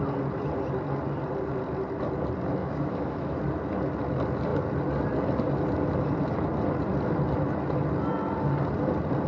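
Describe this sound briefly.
Steady rumbling noise of a bicycle ride picked up by a camera on the handlebar stem: tyre and wind noise.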